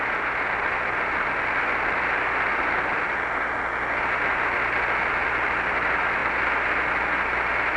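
Steady hiss of an open air-to-ground radio voice link between transmissions, with a faint low hum under it.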